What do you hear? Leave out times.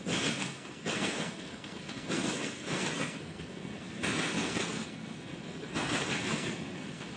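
Freight train of covered hoppers and refrigerated boxcars rolling past.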